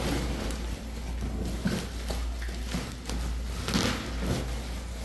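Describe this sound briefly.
Bubble wrap crinkling and rustling as bubble-wrapped boxed sets are lifted and shifted in a cardboard carton, with several knocks of the boxes bumping or being set down.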